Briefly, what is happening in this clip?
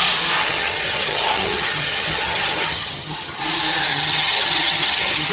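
Kitchen faucet running into a plastic container at the sink.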